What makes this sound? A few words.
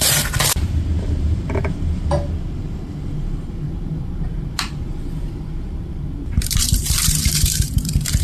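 parchment paper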